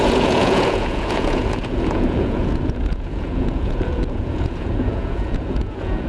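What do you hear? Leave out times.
Car driving on a snowy highway, heard from inside the cabin: steady tyre and road rumble.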